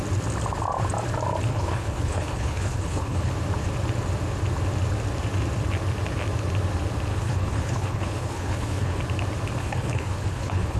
Lithuania, Nemeiksciai, the dam
another eksperimental recording of the dam: conventional microphones, hydrophone and contact mic on the ant nest - all recorded at the same time and mixed together